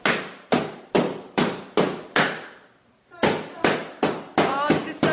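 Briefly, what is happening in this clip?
Party balloons in a balloon garland being popped one after another with a knife.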